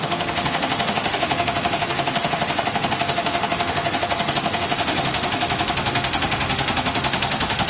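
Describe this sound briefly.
A concrete mixer with a skip hoist running steadily: its engine knocks rapidly and evenly, with a steady whine.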